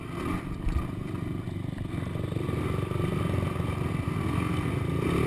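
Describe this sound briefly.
Honda sport ATV engine running and revving while being ridden over sand dunes.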